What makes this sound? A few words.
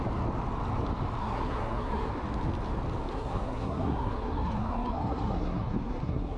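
wind noise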